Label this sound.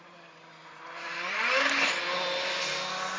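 rally car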